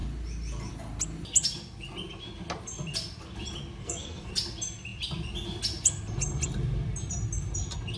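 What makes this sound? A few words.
finch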